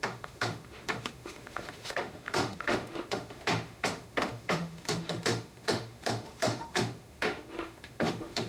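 Irregular sharp clicks and taps, several a second, from topic cards being flicked through in a small box held close to a handheld microphone.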